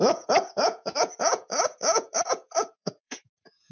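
A man laughing heartily: a run of short laugh pulses, about four a second, tapering off about three and a half seconds in.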